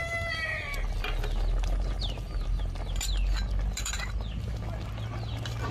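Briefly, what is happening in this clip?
Knife chopping on a wooden chopping block, a steady run of sharp cuts.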